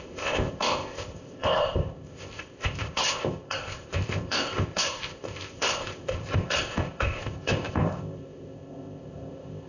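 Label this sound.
potato masher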